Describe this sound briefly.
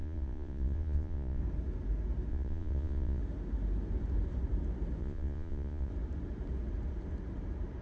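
Steady low rumble of a car driving, heard from inside the cabin, with its tyres on wet pavement.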